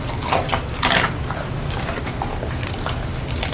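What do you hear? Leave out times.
A German Shepherd-type dog chewing, licking and gnawing a piece of raw chicken, with irregular sharp clicks and smacks of teeth and tongue.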